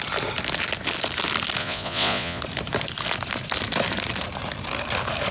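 Plastic food packaging crinkling as it is handled, with scattered small sharp clicks.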